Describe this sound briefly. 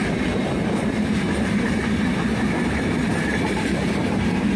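Freight train of open gondola wagons rolling past on steel wheels.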